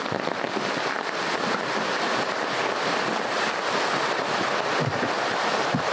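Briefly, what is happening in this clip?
Heavy rain falling steadily on a camp tarp: a dense, even crackle of countless drops.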